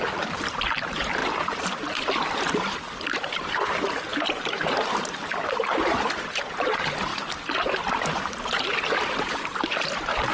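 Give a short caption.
Kayak paddle strokes through calm water: the blades dip and pull, and water trickles and drips off them in an uneven patter.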